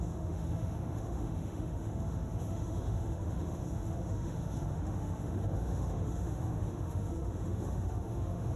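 Steady, low road noise inside a moving car's cabin as it drives along a wet expressway.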